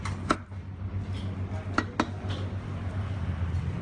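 Cleaver knocking against a thick wooden chopping block beside a whole roast chicken: two pairs of sharp knocks, the second pair about a second and a half after the first, over a steady low background hum.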